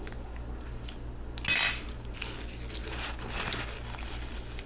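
Close-miked eating by hand: faint chewing and handling of bone-in meat over a steady low hum, with one sharp click or clink about one and a half seconds in.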